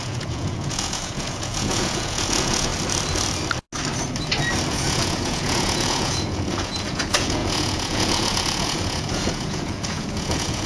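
Steady rumble and hiss of a moving passenger train heard from inside the carriage, cutting out briefly about three and a half seconds in.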